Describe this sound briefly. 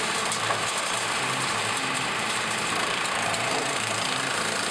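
Tractor engine running an OXXN PTO-driven wood chipper while leafy branches are fed through it: a steady engine drone under the rushing, crackling noise of the chipper chewing brush.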